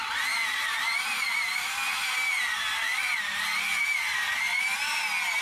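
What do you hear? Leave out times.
Electric drive motors and gearboxes of a remote-control tracked toy vehicle whining under load as it crawls along towing a train of loaded toy trucks, the pitch of the whine wavering up and down.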